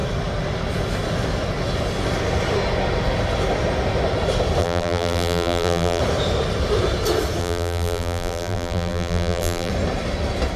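Freight train cars (covered hoppers and tank cars) rolling past with the steady noise of wheels on rail, and a few sharp clicks later on.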